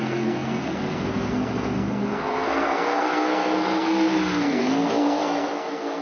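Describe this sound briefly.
Twin-turbocharged C6 Corvette Z06 V8 at full throttle on a drag-race pass.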